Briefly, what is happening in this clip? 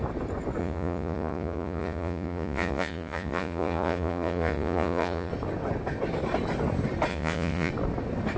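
Running noise of the Gorakhpur Superfast Express's coaches at speed: a steady rumble of wheels on track.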